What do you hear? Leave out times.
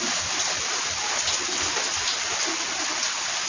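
Steady rain-like hiss.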